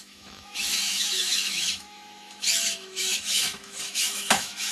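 Small electric motor and gearbox of an FTX Outback Mini 2.0 RC crawler whining in stop-start bursts as the truck climbs over an object, its tyres scrabbling, with one sharp click near the end.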